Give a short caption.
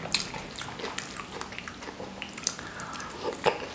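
Close-miked wet chewing and lip smacking of seblak, soft boiled crackers in a spicy chili sauce.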